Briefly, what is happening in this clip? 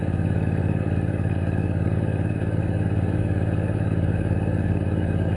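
Suzuki Boulevard C90T V-twin cruiser engine running steadily at road speed.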